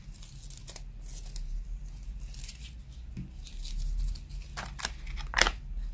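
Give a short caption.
Thin holographic nail transfer foils crinkling and rustling in the hands as they are unrolled and sorted.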